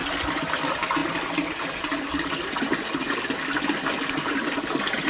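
Water splashing and trickling steadily into an aquaponics fish tank.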